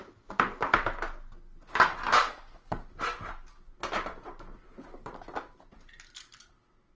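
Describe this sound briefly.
A 2017 Panini Immaculate Football trading-card box being opened by hand: sliding and scraping as the yellow box parts are pulled apart, rustling, and scattered clicks and knocks.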